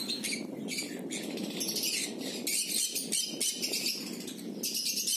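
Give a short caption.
A flock of peach-faced lovebirds chattering with dense, shrill, rapid chirps, with wings flapping.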